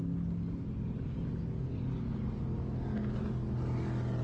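Offshore powerboats running slowly at low throttle: a deep, steady engine rumble.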